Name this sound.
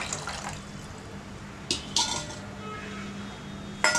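liquid pouring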